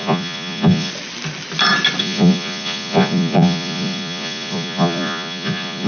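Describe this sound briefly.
Pancakes sizzling faintly on a hot stovetop griddle.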